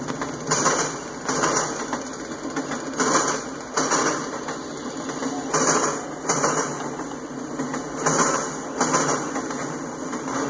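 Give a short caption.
Freight train of autorack cars rolling past at low speed.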